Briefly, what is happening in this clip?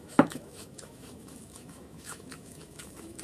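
Close-up eating sounds of a person chewing rice and daal eaten by hand: soft wet smacks and clicks of the mouth, with a few louder ones scattered through.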